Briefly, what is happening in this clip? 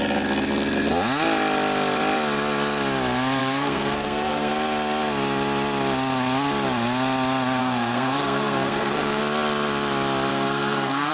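Chinese 52cc two-stroke chainsaw with an 18-inch bar cutting through a stack of willow logs.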